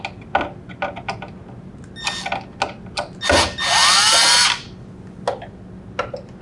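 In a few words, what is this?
drill driver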